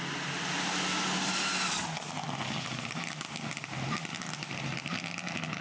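Hillclimb race car's engine running hard at high revs, loud and steady in pitch, with a rapid irregular crackling from about two seconds in.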